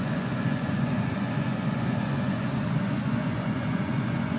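Wooden utensils tossing linguine in a creamy sauce in a frying pan, with one sharp tap against the pan as it begins, over a steady low hum.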